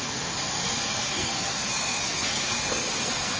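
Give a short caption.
Rubber microwave vulcanization production line running: a steady rushing hum of its oven blowers and drive motors, with faint high steady whines.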